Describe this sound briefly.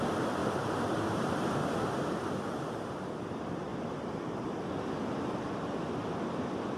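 Steady rush of river water pouring over the headworks weir, a dense even hiss with no rhythm.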